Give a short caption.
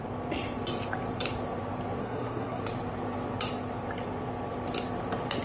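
Metal chopsticks clicking and scraping against a stainless steel pan as pieces of chicken are stirred in the braising liquid.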